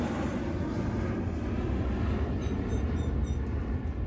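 Jet airliner climbing away just after takeoff: a loud, steady rumble of jet engine noise, heaviest in the low end, whose higher part thins over the last couple of seconds as the plane moves off.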